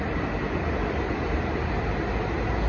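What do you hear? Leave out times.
E5 series Shinkansen pulling out along the platform, its running noise and low rumble building as it gathers speed.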